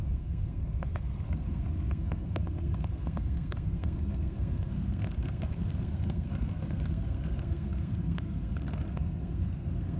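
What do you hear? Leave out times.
Cabin noise of a Boeing 777-300ER rolling along the runway after touchdown: a steady, heavy low rumble from the airframe and engines.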